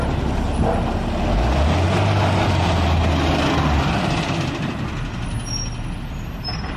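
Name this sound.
garbage truck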